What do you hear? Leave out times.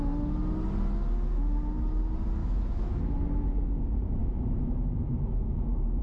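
Twin-turbo Audi R8 V10 heard from inside the cabin, accelerating hard: the engine note climbs in pitch through two or three quick upshifts over a loud rushing noise.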